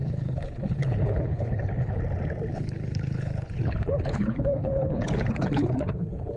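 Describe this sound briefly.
Underwater sound of scuba diving: a diver's regulator breathing.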